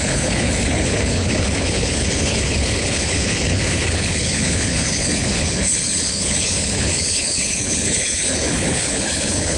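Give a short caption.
Loaded coal-coke hopper cars of a freight train rolling past close by: a steady, loud rumble of steel wheels on rail, with thin high squealing from the wheels over it.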